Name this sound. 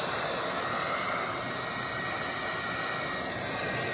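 hair dryer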